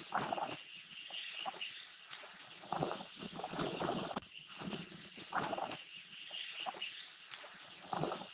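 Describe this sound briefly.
Outdoor ambience of insects trilling steadily at a high pitch.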